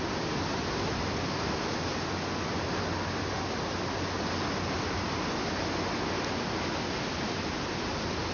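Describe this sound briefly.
A loud, steady roar of breaking sea surf and wind, unchanging throughout.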